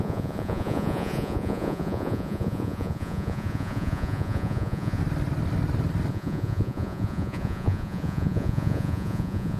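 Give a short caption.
Steady wind rush on the microphone over the engine and road noise of a moving motorcycle ride.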